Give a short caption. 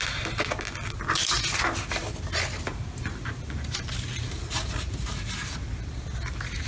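Glossy magazine paper being cut out and handled: scattered papery strokes and rustles.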